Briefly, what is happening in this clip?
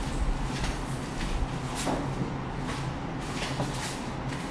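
Light tabletop handling noises.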